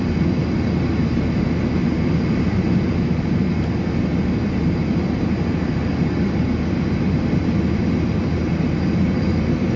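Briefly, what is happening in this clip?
Jet airliner cabin noise in flight: engines and rushing air as a loud, even, low drone that does not change, with a faint steady high tone above it.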